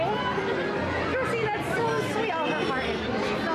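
People talking, with chatter from the crowd around them.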